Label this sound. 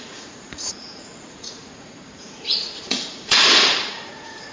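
cricket bat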